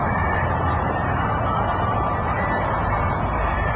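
Steady low background rumble with a faint hiss and no distinct events.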